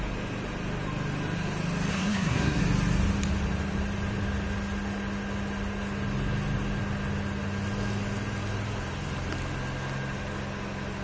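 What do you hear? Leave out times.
Steady mechanical hum over a constant hiss.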